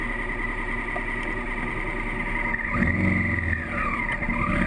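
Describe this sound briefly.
Honda CRF1000L Africa Twin's 998 cc parallel-twin engine pulling the bike along a dirt track under changing throttle.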